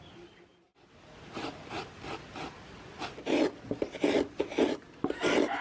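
Coconut meat being grated from a half shell, a run of short rasping scrapes at about two to three strokes a second that get louder partway through.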